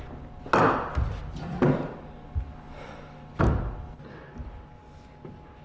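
Three loud thuds in a small echoing room, the first about half a second in and the last nearly three and a half seconds in, each followed by a short echo.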